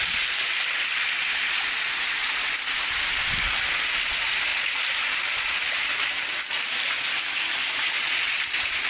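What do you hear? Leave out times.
Heavy rain falling steadily, splashing into standing water on a flooded concrete floor and streaming down a wall: an even, steady hiss.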